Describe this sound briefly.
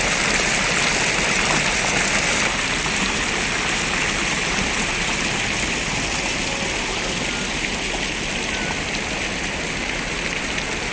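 Fountain jets splashing into a stone basin, a steady rush of falling water.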